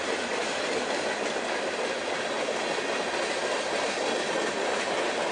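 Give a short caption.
Long freight train of high-sided open-top cars rolling past close by: a steady rumble with rapid wheel clicks over the rail joints.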